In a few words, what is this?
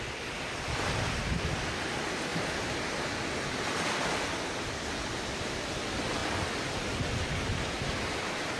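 ocean waves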